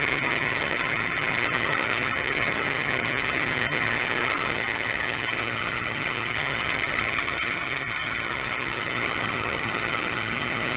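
Steady engine and rotor drone of a rescue helicopter hovering low over a boat, with a constant low hum under a broad hiss.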